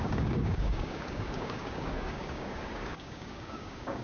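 Wind buffeting the microphone over a steady outdoor hiss, strongest in the first second. About three seconds in it drops to quieter room tone.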